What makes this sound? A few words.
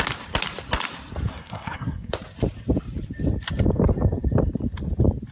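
gunshot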